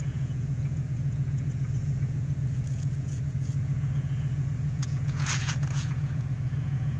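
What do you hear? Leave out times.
Jeep engine running steadily while driving off-road, a continuous low drone.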